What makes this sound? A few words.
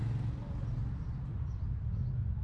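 motorcycle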